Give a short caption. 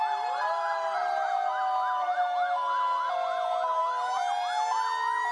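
Sirens of several fire engines and rescue vehicles sounding together as they pass slowly. Slow rising and falling wails overlap with a fast yelp and a siren switching between two notes.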